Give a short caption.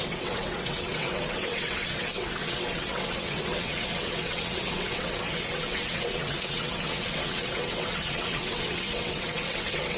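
Steady running water, as from a tap left running, over a steady low hum.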